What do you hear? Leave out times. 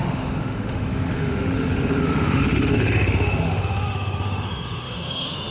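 Street traffic with an auto-rickshaw passing close by.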